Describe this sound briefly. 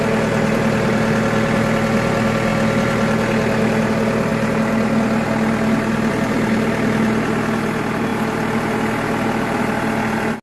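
Excavator's diesel engine running steadily.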